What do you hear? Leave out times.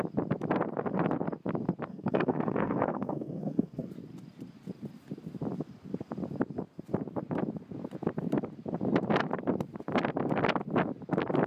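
Wind buffeting a phone's microphone on an open beach.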